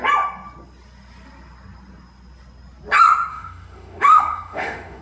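Small puppy giving short, high-pitched barks: one near the start, then three in quick succession about two and a half seconds in.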